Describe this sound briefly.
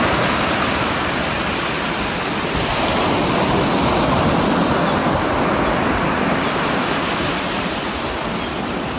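Ocean surf breaking on a sandy beach, a steady wash that swells and fades as each wave comes in, with wind buffeting the microphone.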